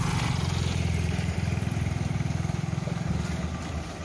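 Small motorcycle engine running as it passes close by, loudest at first and then slowly fading away.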